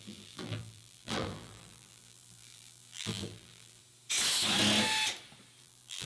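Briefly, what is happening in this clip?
Cordless rivet nut setter running in several short powered runs as it sets rivet nuts into the van's sheet-metal wall.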